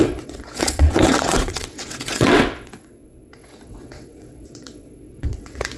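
Plastic shrink-wrap crinkling as wrapped packages of kitchenware are handled, in three loud rustles over the first three seconds. Then it goes quiet, with two soft knocks near the end.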